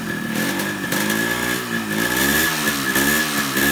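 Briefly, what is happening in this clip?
Yamaha RX 115's air-cooled two-stroke single being kick-started: a few kicks without catching.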